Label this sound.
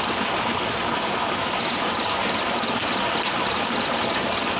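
water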